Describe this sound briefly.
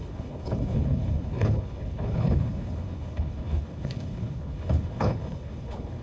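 Scattered sharp metallic clicks and clinks from small metal parts and tools being handled during hand assembly.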